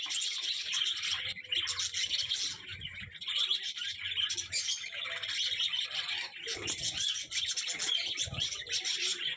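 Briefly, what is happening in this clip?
Flock of budgerigars chattering without a break: many overlapping high chirps, warbles and squawks from several birds at once.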